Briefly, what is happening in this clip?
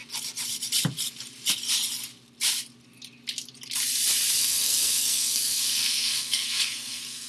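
Plastic wrap on a package of raw ground turkey crinkling and tearing.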